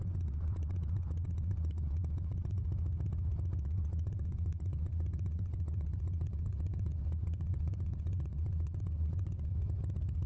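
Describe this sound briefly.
Harley-Davidson Breakout CVO's V-twin engine idling steadily through a Jekill & Hyde aftermarket exhaust, a loud, even, low-pitched engine note.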